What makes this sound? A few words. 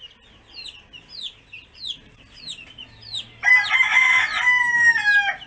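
chicken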